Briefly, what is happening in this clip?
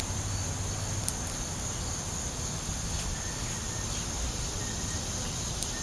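Insects chirring steadily in a high, continuous trill, over a low rumble and a few faint scattered ticks.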